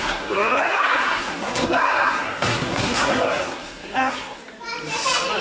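Several thuds of wrestlers' bodies hitting the ring mat, among raised voices from the wrestlers and the crowd.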